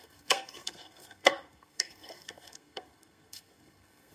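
Steel knife and fork cutting a sausage on a glass plate: several sharp, irregular clicks of metal against the glass, the loudest about one and a half seconds in.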